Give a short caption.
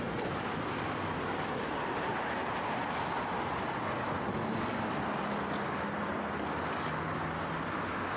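KTM-28 (71-628-01) low-floor tram running in along the rails and drawing up at a stop: a steady, continuous rumble of wheels and running gear.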